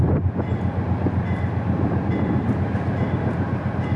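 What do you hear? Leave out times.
Amtrak GE B32-8WH locomotive's K5LA five-chime air horn.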